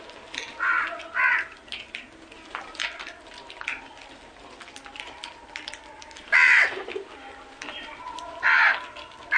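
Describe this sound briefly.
House crows cawing.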